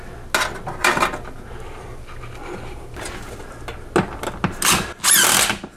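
DeWalt cordless drill with a 7/16 socket driving lag screws through a steel mounting plate into a wall stud: a burst of driving that stops just after the start, a few faint clicks, then short bursts of driving near the end.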